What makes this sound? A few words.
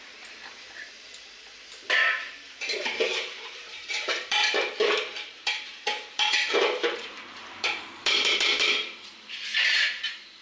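spoon stirring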